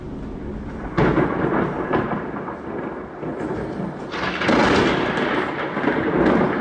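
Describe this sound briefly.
Thunder during a thunderstorm.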